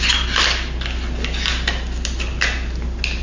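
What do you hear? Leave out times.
Makeup items being handled by hand.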